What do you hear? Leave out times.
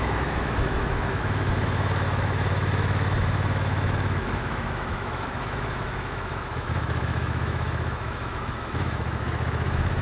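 Honda NT1100's 1084 cc parallel-twin engine running under way. Its note steps down and up several times as the revs change.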